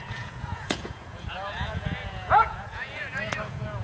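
A pitched baseball smacking into the catcher's mitt: one sharp pop about a second in, the loudest sound. Players call out after it, with one loud rising shout, and a lighter click comes near the end.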